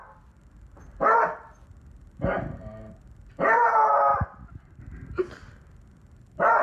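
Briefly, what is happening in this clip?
A one-year-old beagle howling in a string of more than a dozen short howls.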